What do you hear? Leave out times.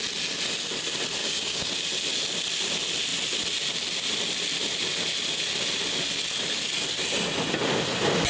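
Pompano frying in a hot Happy Call non-stick grill pan.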